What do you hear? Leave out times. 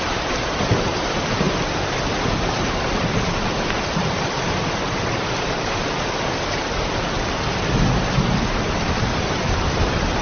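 Steady heavy rain, a dense even hiss, with low rumbles of thunder swelling up several times.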